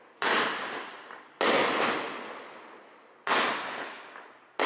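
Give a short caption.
Shogun Crown Jewels 16-shot fireworks cake firing its aerial shots in turn.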